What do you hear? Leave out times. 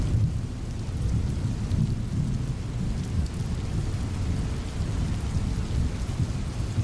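Steady rain hissing, with low thunder rumbling under it and swelling a couple of times.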